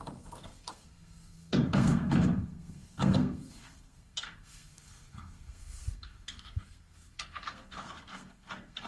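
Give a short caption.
Hand-fitting a rubber-tyred wheel onto a steel bolt used as an axle: metal clicks and rattles.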